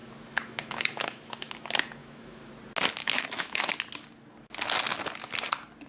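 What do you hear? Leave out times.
Plastic packaging of a candy kit crinkling as it is handled.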